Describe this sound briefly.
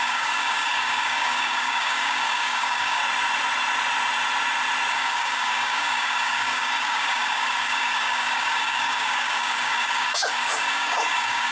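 Steady fan whine and hum of a high-current 12 V battery charger charging a LiFePO4 battery at about 60 amps.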